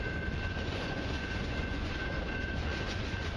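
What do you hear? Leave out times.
Freight cars of a long mixed freight train rolling past: a steady rumble of steel wheels on the rails with scattered clicks, and a steady high-pitched tone running through it.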